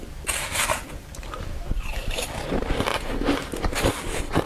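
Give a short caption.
A metal spoon scraping and digging into a steel bowl of crushed ice, the ice crunching and crackling in irregular bursts.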